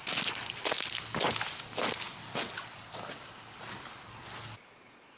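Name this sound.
footsteps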